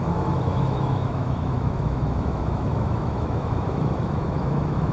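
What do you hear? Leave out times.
Busy city road traffic: a steady rumble of passing vehicles.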